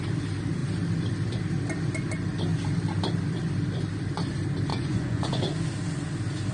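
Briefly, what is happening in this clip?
Steel ladle scraping and clinking against a wok now and then while chicken and noodles sizzle in it. Under it runs the loud, steady roar of a gas wok burner.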